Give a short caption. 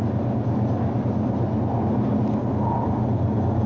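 Bombardier Incentro tram running, heard from inside the passenger saloon: a steady low hum and rumble.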